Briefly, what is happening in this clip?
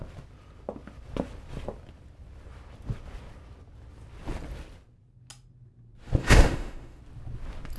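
Close handling noises of a submachine gun and gear: a run of sharp clicks and knocks.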